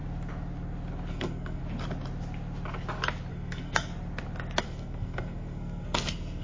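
Scattered small clicks and taps of a screwdriver working screws out of a plastic gel blaster housing, at irregular intervals over a steady low hum.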